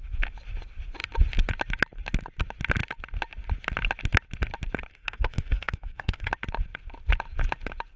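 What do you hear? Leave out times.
Action camera strapped to a running dog's harness, rattling and knocking with every stride: a fast, irregular stream of clicks and low thuds from the mount and the dog's footfalls.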